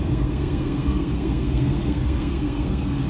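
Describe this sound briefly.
Steady low rumble and hum of machinery inside a deep-sea submersible's cabin, with a constant droning tone and no sudden changes.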